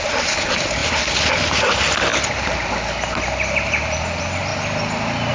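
Dogs moving about on a grass lawn close to the microphone: scattered short noises in the first half and one sharp click about three seconds in, over a low steady rumble.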